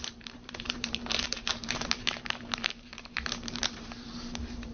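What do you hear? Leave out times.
Cardboard box set and paper art cards being handled and put back together: rustling, sliding and many small taps and clicks of card on card, with a few longer rustles.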